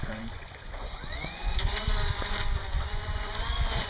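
Motors of a twin-propeller RC model Canadair water-bomber flying boat spooling up about a second in: a rising whine that then holds steady as the model runs across the water.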